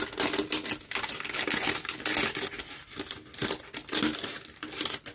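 Crinkly packaging rustling and crackling as it is handled, in quick irregular crackles that thin out near the end.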